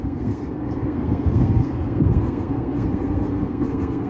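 Ballpoint pen writing on ruled notebook paper: soft, irregular scratching strokes over a low steady background hum.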